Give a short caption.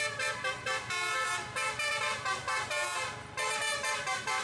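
Bus telolet horn, a multi-note basuri-style horn, playing a fast continuous tune.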